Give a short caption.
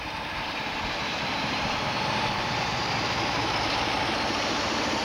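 Class 37 diesel locomotives running at a station platform.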